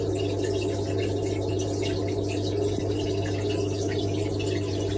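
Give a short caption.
Aquarium filter and aeration running: a steady low hum under trickling water and a faint crackle of bubbles at the surface.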